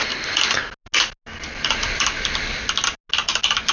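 Computer keyboard typing: an irregular run of faint, quick key clicks as a phrase is typed out.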